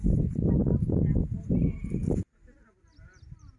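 A person talking, cut off abruptly about two seconds in, after which only faint sounds remain.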